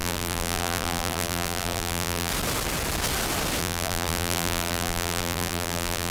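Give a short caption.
Rugby players shouting and chanting in a celebration huddle, so close and loud that it comes through as a steady, dense, distorted wall of noise.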